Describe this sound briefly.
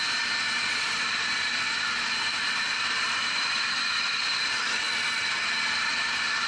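Electric motor and drivetrain of a homemade RC skid steer, built on a cut-down 1/12-scale RC drift car chassis, whining steadily under throttle as it drifts with its tyres sliding on the floor.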